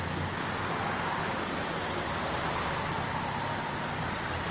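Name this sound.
road traffic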